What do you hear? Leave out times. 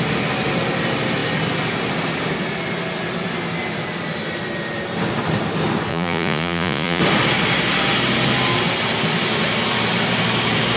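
Scania N230UB single-deck bus heard from inside while under way: a steady diesel engine note under a broad hiss of tyre and road noise, with a couple of sharp rattles.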